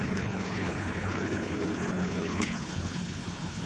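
Steady low rumble of a motor vehicle's engine, with one sharp click about two seconds in.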